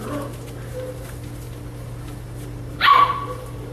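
A puppy gives a single short, high-pitched yelp about three seconds in. Faint rustling of paws on newspaper and a steady low hum sit underneath.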